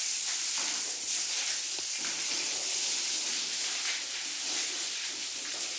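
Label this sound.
water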